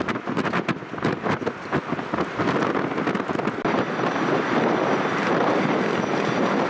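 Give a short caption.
Hard wind buffeting the microphone in gusts over the jet engine noise of a KLM Boeing 747-400 on the runway.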